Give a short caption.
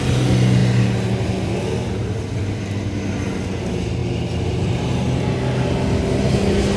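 A motor running steadily, a low hum with several tones that drift slightly in pitch.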